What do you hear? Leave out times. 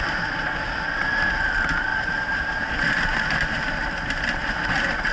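Wheeled dog-sled rig rolling fast over a bumpy dirt track behind a running dog team, with frequent irregular knocks and rattles from the frame and a steady, slightly wavering high whine.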